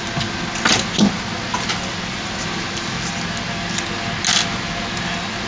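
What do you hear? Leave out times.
Hands handling the plastic frame and display parts of a smartphone under repair.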